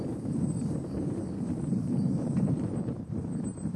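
Gusty wind rumbling on the microphone, under the drone of radio-controlled model airplanes flying overhead.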